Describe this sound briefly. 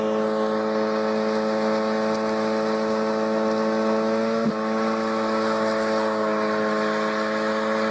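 Tofaş sedan's engine held at high revs in a long burnout, spinning its rear tyres on the tarmac.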